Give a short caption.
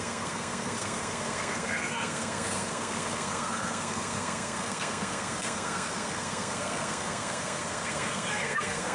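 Fire engine running steadily with a low, even hum, under faint voices, starting after a brief moment of silence.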